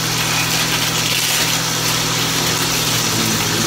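Chopped steak sizzling in a frying pan on the stove, a steady hiss with a brief louder surge about one and a half seconds in, over a steady low hum.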